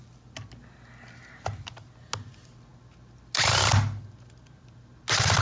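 Cordless hammer drill in drill mode, run in two short bursts of about half a second each while driving a 4-inch screw into pine, after a few light taps. The drill cannot sink the long screw.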